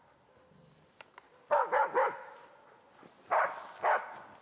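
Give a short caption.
East Siberian Laika barking in short runs of one to four barks.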